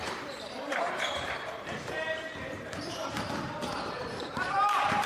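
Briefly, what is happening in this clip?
Live basketball game sound in an indoor gym: balls bouncing on the court and players' indistinct shouts, echoing in the hall.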